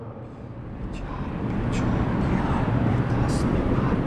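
Steady rumbling background noise with a low hum, growing louder from about a second in. A few short squeaks of a marker writing on a whiteboard are heard over it.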